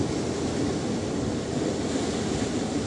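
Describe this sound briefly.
Ocean surf breaking over a rocky shore.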